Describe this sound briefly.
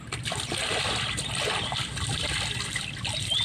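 Water splashing and sloshing as a man wades through a shallow pond, gathering in a gill net.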